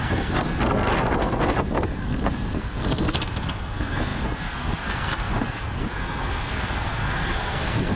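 Heavy wind buffeting on the microphone of a camera riding on a fast-moving track bike, a continuous low rumble with scattered short knocks and rattles from the road.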